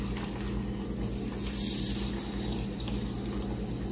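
Marinated chicken pieces sizzling faintly in shallow hot oil in a frying pan, a steady hiss with a few small crackles, over a low steady hum.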